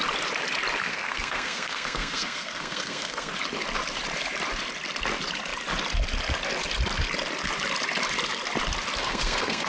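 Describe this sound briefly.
Small shallow creek trickling steadily over rocks and gravel, faint.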